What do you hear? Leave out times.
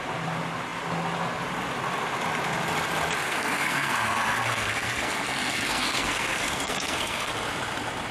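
Model train running round the layout.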